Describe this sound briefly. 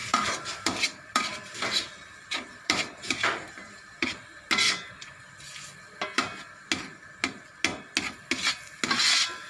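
A metal ladle scraping and knocking against the rice cooker's metal inner pot, in a quick irregular series of strokes, while shallots and garlic are stirred in oil.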